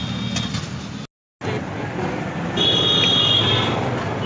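Busy street ambience of traffic and a low rumble, with faint background voices. It cuts to silence for a moment a little over a second in, and about three seconds in a short, high, thin whistle-like tone sounds over it.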